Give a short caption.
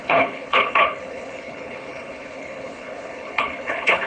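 Knife chopping on a cutting board.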